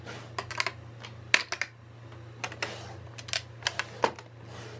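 Hard plastic makeup cases and a vanity drawer clicking and knocking as they are handled, about a dozen sharp clicks at uneven intervals. A low steady hum runs underneath.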